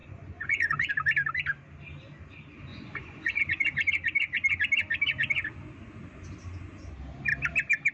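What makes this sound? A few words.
bulbul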